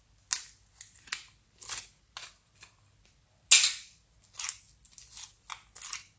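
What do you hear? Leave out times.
Thick purple slime pulled from its plastic tub and stretched by hand, making irregular sticky crackles, pops and snaps.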